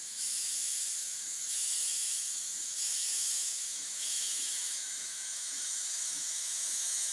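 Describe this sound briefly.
Steam locomotive pulling away: a loud steady hiss of escaping steam.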